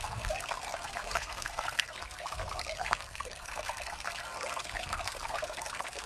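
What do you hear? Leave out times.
Shallow stream babbling and splashing over rocks, a steady, even rush of water.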